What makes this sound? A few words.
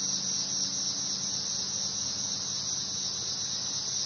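insects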